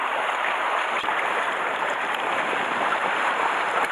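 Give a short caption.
Steady rush of sea waves washing over the rocky shore, with a few short sharp snips of spine-cutting scissors.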